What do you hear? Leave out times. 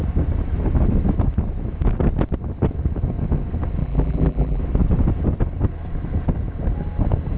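Wind buffeting the microphone on a moving Honda Gold Wing motorcycle, a gusty low rumble with the bike's running and road noise underneath.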